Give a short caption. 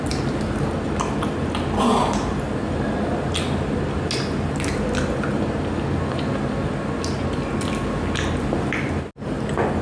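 Close-up eating sounds of a person chewing soft chocolate red velvet cake taken by hand: chewing with scattered mouth clicks over a steady background hum.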